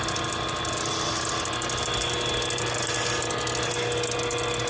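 A New Tech Machinery 6-inch seamless gutter machine running, its chain-driven rollers turning: a steady hum with a fast, light ticking. The drive chains are freshly oiled with gear oil.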